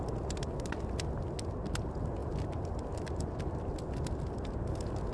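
Campfire crackling with scattered small pops and one sharp, loud pop about half a second in, over a steady low rush of wind.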